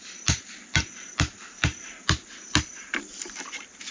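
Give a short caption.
A hammer driving a stake into the ground.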